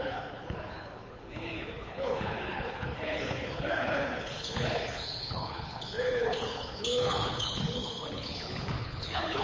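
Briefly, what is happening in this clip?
A basketball being dribbled on a gym's hardwood floor, with players' voices echoing in the hall.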